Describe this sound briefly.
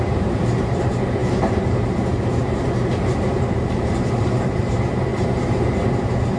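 ČD class 854 diesel railcar running along the line, heard from the driver's cab: a steady low engine drone with wheel and rail noise, and a faint high whine held throughout.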